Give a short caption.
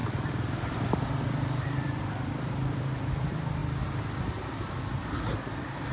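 A steady low motor hum, like an engine running nearby.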